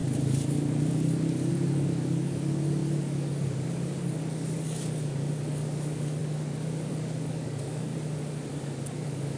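Shallow river rapids rushing steadily, under a steady low drone.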